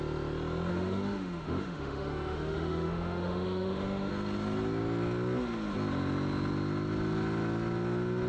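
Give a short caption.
Zontes U125's 125 cc single-cylinder engine.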